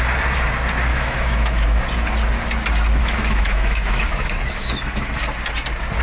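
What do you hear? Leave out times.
4x4 truck engine running under way, heard from inside the cab as it drives over a rough gravel track, with a steady low rumble.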